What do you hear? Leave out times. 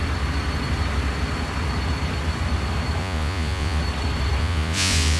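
Steady low rumble of a diesel-hauled freight train approaching in the distance.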